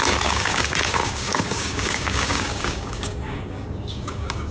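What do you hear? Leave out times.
Crinkling of a plastic spaghetti packet being handled while dry spaghetti is pulled out and fed into a cooking machine, in two long spells of dense crackle with a quieter pause between.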